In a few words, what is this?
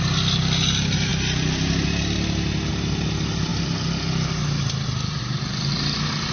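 ATV engine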